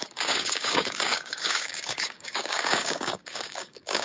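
Clear plastic bag holding packets of diamond painting drills crinkling as it is handled, an uneven run of crinkles that swell and fade.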